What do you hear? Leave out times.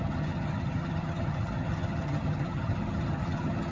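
Dronningborg D2600 combine harvester's V8 engine and threshing machinery running steadily under load while it harvests, with a steady hum over a low rumble.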